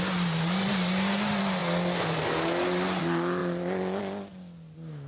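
Rally car driven hard through a gravel bend: its engine is at high revs with a note that wavers up and down with the throttle, over the hiss of tyres and spraying gravel. It passes close, and the sound drops away about four and a half seconds in, leaving the engine fading into the distance.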